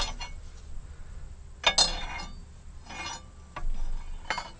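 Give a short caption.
Sharp metallic clicks and clinks from a long-handled wrench on bolts threaded into the crank pulley of a seized V8, as it is heaved against the crankshaft at uneven intervals. The crank does not turn and the bolts are bending instead: the engine is stuck.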